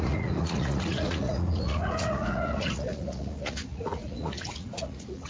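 Fresh pechay (bok choy) leaves and stalks rustling with light crisp clicks as hands stack them in a wooden bowl, with faint clucking of chickens in the background.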